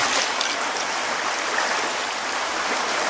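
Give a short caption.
Steady rushing, splashing water noise.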